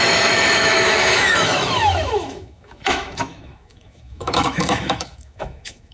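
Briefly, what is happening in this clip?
Sewing machine motor running at high speed while winding a bobbin, with a steady whine.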